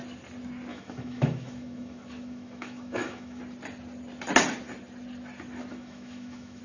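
Scissors cutting into the tape and cardboard of a ring-light box, with rustling and a few sharp snips and cardboard knocks, the loudest about four and a half seconds in. A steady low hum runs underneath.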